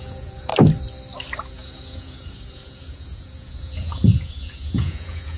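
Canoe paddle working the water: a sharp knock just after the start, a louder splash about half a second in, then four softer splashes and drips, a bit under a second apart, in the second half. A faint steady high-pitched hum runs underneath.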